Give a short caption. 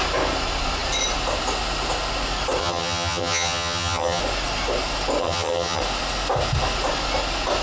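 Creality Ender 3 3D printer running mid-print: a steady fan hum and hiss.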